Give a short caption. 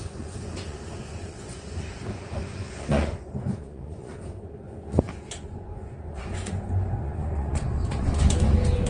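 Interior of an Alexander Dennis Enviro400H hybrid double-decker bus on the move.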